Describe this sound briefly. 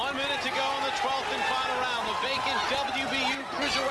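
Speech: men's voices of the TV boxing commentary running throughout, with a faint crowd murmur from the arena underneath.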